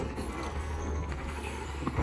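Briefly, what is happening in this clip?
Natural-gas automated side-loader garbage truck running steadily while its hydraulic arm grabs, lifts and dumps carts.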